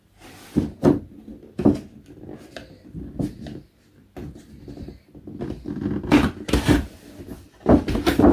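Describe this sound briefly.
Cardboard toy packaging being handled and cut open with a knife. There are scattered knocks and taps against the box.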